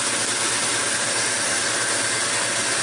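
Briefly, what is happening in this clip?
LEGO overhead-cam vacuum engine running under its own power on vacuum suction: a steady mechanical clatter over a rushing hiss of air.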